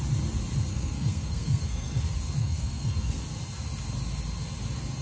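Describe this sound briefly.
Manual engraving machine's spindle motor running steadily while its rotary cutter routes lettering into a black-and-white plastic tag plate. The sound is an uneven low rumble with a high hiss over it.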